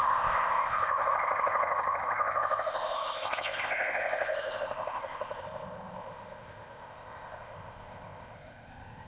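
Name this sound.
siren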